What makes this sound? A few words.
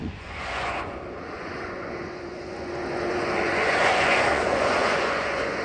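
jet airliner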